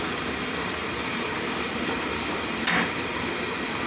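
Steady background hiss in a kitchen while oil heats in a large aluminium pot, broken by one sharp knock about three seconds in.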